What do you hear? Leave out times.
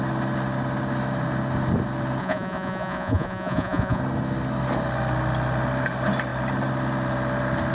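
Diesel engines of a site dumper and a mini excavator running steadily, the dumper close by with an even idling hum.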